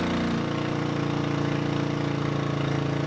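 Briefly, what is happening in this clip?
Honda CX motorcycle V-twin being started: it fires unevenly in ragged pulses, almost dies briefly.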